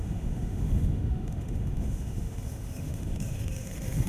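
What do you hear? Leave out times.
Motorcycle riding noise at the rider's microphone: a steady low rumble of wind and road noise with the engine underneath.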